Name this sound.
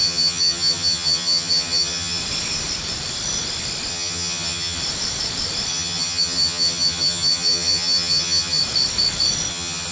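insect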